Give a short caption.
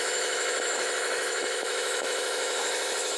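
Radio-controlled Globe Liner semi-truck running through snow.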